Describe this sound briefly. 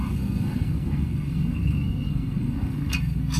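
Metal satellite-dish mounting bracket pieces clinking and clicking as they are handled and fitted together.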